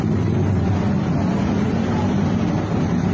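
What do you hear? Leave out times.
Steady low rumble of street traffic and running vehicle engines.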